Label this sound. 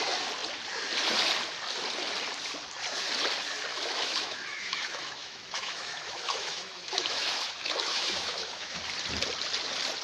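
wading water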